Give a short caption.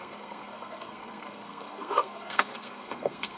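Steady faint hiss and electrical hum.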